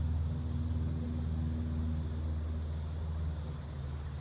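A small engine running steadily, a low hum that drops a little in level about three and a half seconds in.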